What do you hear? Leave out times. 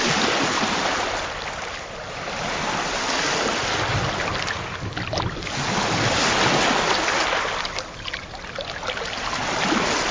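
Ocean surf breaking on a beach and washing up the sand.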